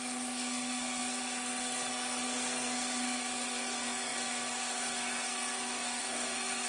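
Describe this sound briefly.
Spindle of a Phlatprinter CNC mill running steadily as its bit cuts through a fibreglass sheet, a constant whine over cutting noise.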